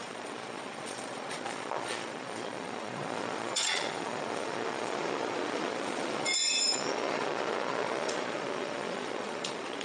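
Steel wrench clinking against the steering-rack mounting bolt and crossmember: a few short clicks, a clank about three and a half seconds in, and a ringing metallic clink about six and a half seconds in, over a steady background hum.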